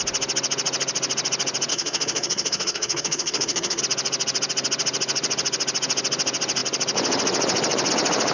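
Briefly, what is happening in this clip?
Helicopter noise heard from inside the aircraft: a fast, even rotor beat over a steady high whine.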